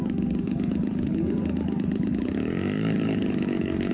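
Engine of a large aerobatic RC airplane, propeller turning, running at low speed with a rapid even firing pulse, then revving up a little past halfway through.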